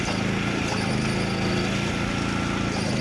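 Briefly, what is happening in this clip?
Lure-coursing machine motor running steadily as it drags the lure line around the course.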